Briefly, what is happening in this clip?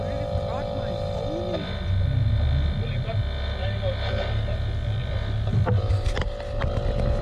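Outboard motor driving a small aluminium boat, running steadily at speed.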